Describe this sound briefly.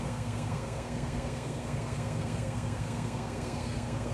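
Steady low room hum with a constant low tone under it, unchanging throughout.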